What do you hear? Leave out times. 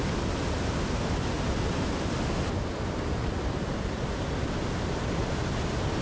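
Waterfall pouring: a loud, steady rush of falling water whose tone shifts slightly a few times.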